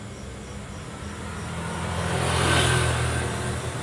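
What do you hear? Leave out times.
A passing motor vehicle.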